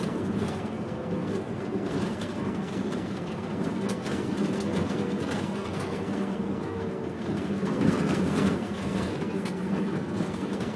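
City bus driving along a road, heard from inside the passenger area: a steady engine drone with frequent small rattles and knocks from the body, swelling slightly about seven and a half seconds in.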